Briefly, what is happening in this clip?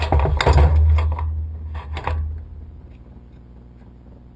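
Triumph 955cc inline-three motorcycle engine in a go-kart running in uneven surges with metallic rattling and clatter, which the builder puts down to the chain tensioner coming loose.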